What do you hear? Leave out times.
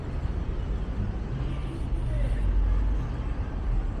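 Urban street traffic.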